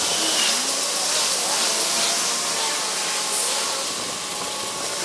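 Steady hissing outdoor background with a faint wavering motor hum running under it.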